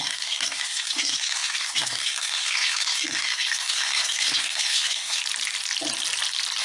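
Breaded oysters deep-frying in shallow oil in a small stainless steel pot: a steady, dense sizzle and crackle, even and without spattering, with one sharp click about half a second in.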